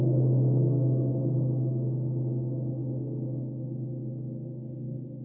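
A deep gong ringing on after a single stroke, its low hum with many overtones fading slowly and evenly.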